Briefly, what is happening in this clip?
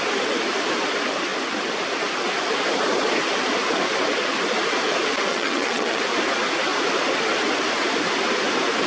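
Water pouring over a small rubber weir, a steady even rush of a small waterfall.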